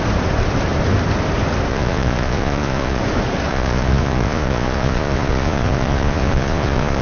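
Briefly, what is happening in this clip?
Steady rain falling throughout.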